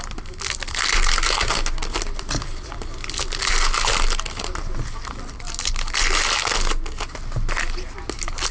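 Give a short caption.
Foil trading-card pack wrappers crinkling and tearing as Panini Optic basketball cello packs are opened by hand, the cards slid out between.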